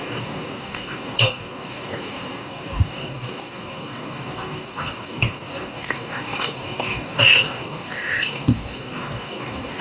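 A spoon stirring a thick batter in a stainless steel bowl: scattered wet squelches and light scrapes and knocks of the spoon against the steel, with the sharpest clink about one and a half seconds in.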